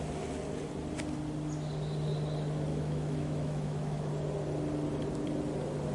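Steady low engine-like hum, with a single sharp click about a second in.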